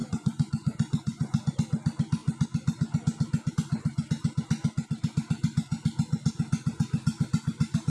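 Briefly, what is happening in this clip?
A small boat engine running steadily as the wooden boat moves through the water, with a rapid, even chugging pulse that does not change.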